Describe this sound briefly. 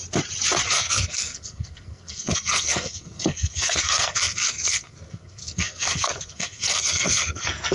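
Hands crushing and crumbling pressed baking-soda blocks into loose powder.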